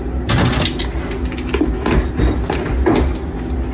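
Scattered light clicks and taps of kitchen containers being handled on a counter, ending with a louder knock.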